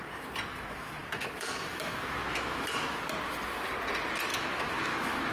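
Sharp, irregular metallic clicks and clinks of a combination spanner worked on a front suspension nut of a Land Rover Discovery 3, about ten in all, over steady background noise.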